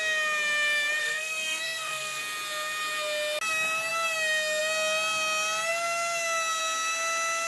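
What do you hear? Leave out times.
Angle grinder with a sanding disc running at a steady whine against a wooden tabletop edge.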